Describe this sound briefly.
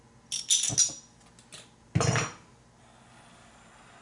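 Metal clinks and a short rasp as a Smith mini oxygen-propane torch is handled and lit.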